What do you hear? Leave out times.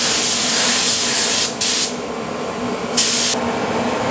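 Compressed-air paint spray gun hissing as it sprays paint. The hiss stops for moments a dozen or so times as the trigger is let off and pulled again.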